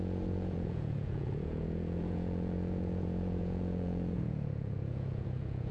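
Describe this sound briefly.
Yamaha Mio Soul scooter's single-cylinder engine, built with a 58 mm piston and stock valves, running under way. The engine note rises and falls several times as the throttle is opened and eased.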